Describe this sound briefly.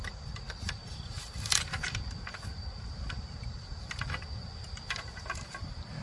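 A small engine running steadily.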